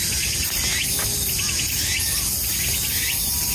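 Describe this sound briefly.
Steady chorus of insects buzzing.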